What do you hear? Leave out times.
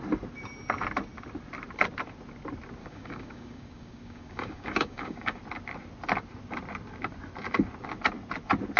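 Irregular small clicks, taps and light rattles of wires and a plastic mounting bracket being handled as a CB radio is fitted into an overhead mount.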